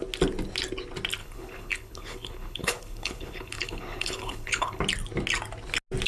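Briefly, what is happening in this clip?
Close-miked chewing and wet smacking mouth sounds of a person eating mutton curry and rice by hand, in irregular clicks and smacks.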